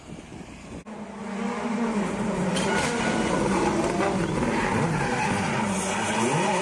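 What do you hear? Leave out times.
Citroën C3 WRC rally car's turbocharged four-cylinder engine revving hard as it drives through the turns of the course. Its pitch repeatedly falls and climbs as it slows and accelerates.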